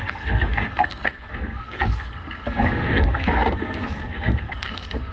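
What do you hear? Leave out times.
Gusty wind buffeting the microphone with a heavy rumble, over choppy waves slapping the kayak's hull and repeated splashes of paddle strokes.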